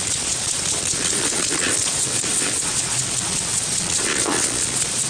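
Fingertips quickly tapping and patting on the skin of a face during a hand massage: faint, rapid light taps, several a second.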